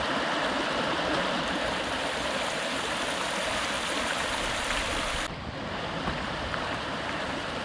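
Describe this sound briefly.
Shallow, fast-flowing mountain stream running over stones: a steady, even rush of water.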